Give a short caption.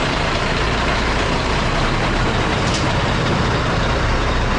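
Semi truck's diesel engine running steadily while hauling a grain trailer.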